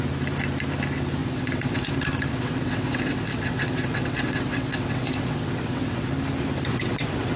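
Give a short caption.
Scattered light metallic clicks and taps as an oil pump pickup tube and its bolts are handled and fitted to the oil pump on an engine block, over a steady low hum.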